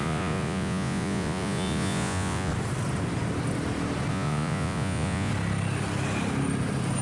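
Busy road traffic: cars and small motorcycles and scooters passing close by in a steady, dense mix of engine hum and tyre noise.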